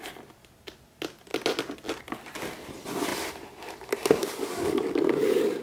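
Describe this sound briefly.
A leather bag being hand-stitched and handled: irregular rustles, scrapes and creaks of the stiff leather panels being gripped and bent and of stitching thread drawn through the holes, with a few sharp clicks.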